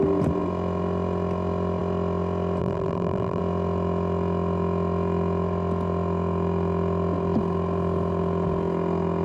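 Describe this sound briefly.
ASUS X543UA laptop's cooling fan running steadily and loud, with a constant whine of several tones over a rushing noise; the owner likens it to a jet engine on the broken-down laptop.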